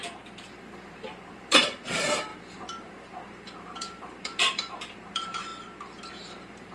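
Metal spoon stirring soup in a ceramic mug, clinking against the sides several times, with a louder brief noise about two seconds in.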